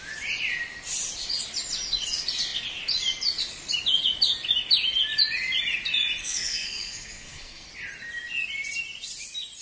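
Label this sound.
bird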